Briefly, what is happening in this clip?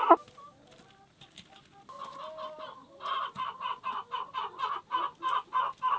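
Domestic hens clucking in quick pulsing runs while they feed, with short pauses between the runs.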